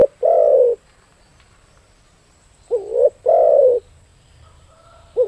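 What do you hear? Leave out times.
Spotted dove cooing.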